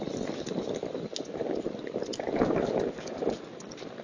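Campfire of birch and split logs burning in a fire pit: a faint, low rush of flames with scattered small crackles and pops, swelling a little past the middle.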